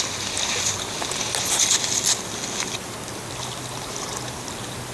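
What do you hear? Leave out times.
A dog nosing hard into beach pebbles.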